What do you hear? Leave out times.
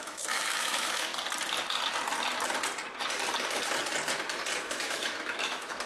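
Many glass marbles rolling and clattering down a plastic marble run made of Duplo blocks. The rattle is dense and continuous, with a few brief lulls.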